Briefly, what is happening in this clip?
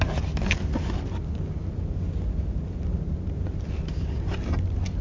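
Chalk tapping and scraping on a blackboard in short strokes, in two bursts of clicks, over a steady low room hum.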